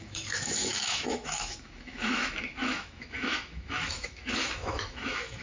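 Frosted Flakes in milk being chewed: a louder crunchy burst about half a second in, then steady rhythmic crunching chews, a little under two a second.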